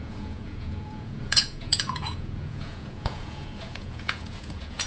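A few light, sharp clinks of a teaspoon and ghee jar against each other and the pan as ghee is spooned into the pan, over a low steady hum.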